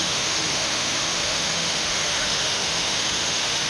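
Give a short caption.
Two-stroke chainsaw running hard while cutting through a wooden box.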